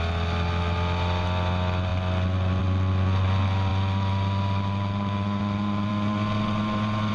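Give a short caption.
Caterham 1600 race car's four-cylinder engine running hard, heard onboard from the open cockpit over a steady rush of wind.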